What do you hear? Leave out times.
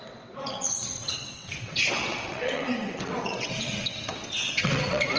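Basketball game in a gym: the ball bouncing on the hardwood court amid players' voices calling out, all echoing in the large hall.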